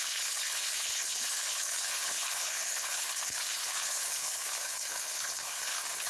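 Freshly washed, wet Malabar spinach (pui shak) sizzling loudly as handfuls are dropped into hot mustard oil in a kadai, the water on the leaves spitting in the oil. The sizzle drops away suddenly near the end.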